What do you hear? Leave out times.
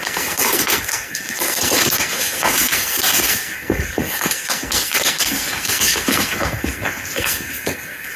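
Kittens' claws and paws scratching and tapping on a corrugated cardboard scratcher as they play.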